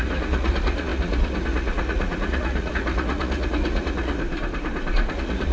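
Bolliger & Mabillard hyper coaster train climbing its chain lift hill: the chain runs with a fast, even ticking over a steady low rumble.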